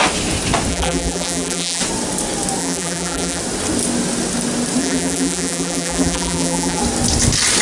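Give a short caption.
An egg frying in a Copper Chef non-stick square pan: a steady sizzle broken by irregular sharp pops and crackles.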